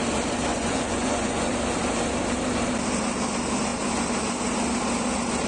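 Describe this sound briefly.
Shakti Farm paddy thresher running steadily under load as paddy is fed into it, driven by a Sonalika DI 42 RX 42 HP tractor whose engine runs alongside it with a steady hum.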